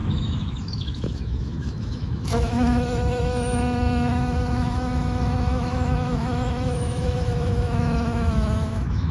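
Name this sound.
honeybee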